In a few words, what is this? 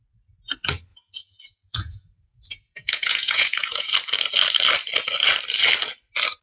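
card pack wrapper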